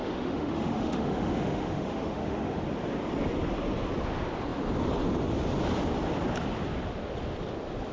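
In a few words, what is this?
ocean surf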